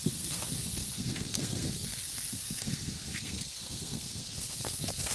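A hand scraping and crumbling dry dirt and clods over a small hole, with many short, soft knocks and rustles over a steady hiss.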